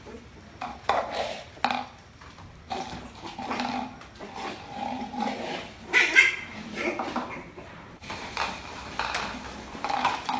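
Lhasa Apso puppy giving short yapping barks while a light plastic tub knocks and clatters across a hard floor as the puppy pushes and rolls it. The sharp knocks come irregularly throughout.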